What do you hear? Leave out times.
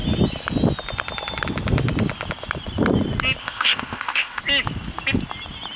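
A pair of black-footed albatrosses dancing in courtship: rapid runs of bill clacking mixed with whistling, braying calls.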